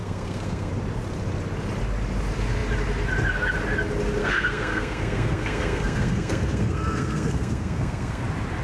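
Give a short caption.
Road traffic.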